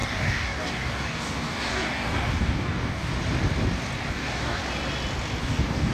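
Wind rumbling and buffeting on the microphone, a steady uneven low rumble.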